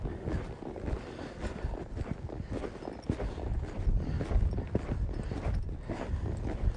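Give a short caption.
A horse's hooves striking arena dirt at a lope, a steady run of muffled hoofbeats with a few heavier low thumps along the way.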